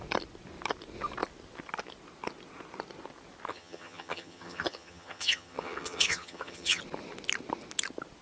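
Cat licking and biting at its front paw while grooming: close, irregular wet clicks and crunches, a few a second.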